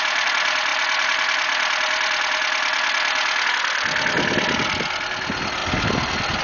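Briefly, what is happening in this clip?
Lada 21061's 1600 cc carburetted four-cylinder engine idling steadily.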